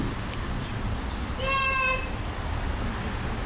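A young child's short, high-pitched cry about one and a half seconds in, lasting about half a second, over a steady background hiss.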